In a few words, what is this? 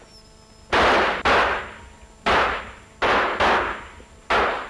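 pistol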